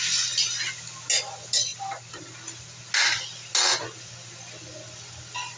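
A metal spoon stirring chicken pieces in a metal wok, scraping and clinking against the pan. The two loudest knocks come about two and a half and three and a half seconds in.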